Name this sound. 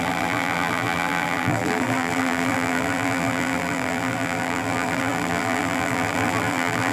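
blender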